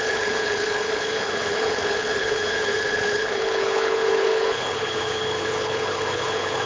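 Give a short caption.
A few light metallic clicks and taps.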